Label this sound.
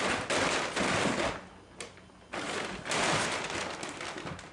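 paper rustling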